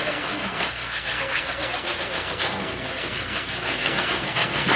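A paper towel being rubbed hard back and forth against the painted metal side panel of a refrigerator, a quick run of scrubbing strokes, about three a second, to clean off marks.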